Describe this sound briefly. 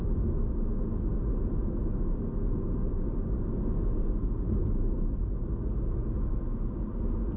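2015 MINI One 1.2 petrol's three-cylinder engine running steadily under way, with road and tyre rumble, on a motorway exit.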